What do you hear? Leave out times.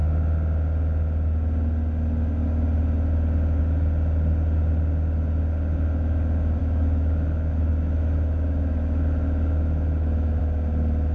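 Cessna 182's single piston engine and propeller running steadily, heard inside the cabin in flight as a continuous low hum with steady tones above it.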